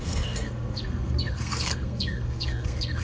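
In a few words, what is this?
bird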